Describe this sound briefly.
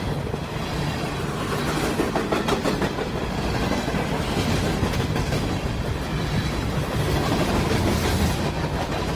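Union Pacific freight train of open-top hopper cars rolling past, its wheels clattering over the rail joints.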